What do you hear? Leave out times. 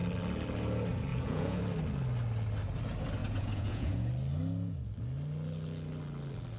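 Off-road race trucks' engines running hard, the pitch climbing and falling over and over as the throttle comes on and off.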